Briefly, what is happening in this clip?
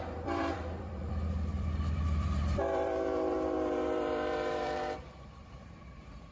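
Diesel freight locomotive horns over the rumble of passing trains.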